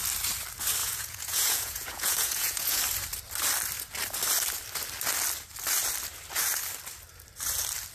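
Footsteps through dry fallen leaves on a forest floor, a steady walking pace of about two crunching steps a second.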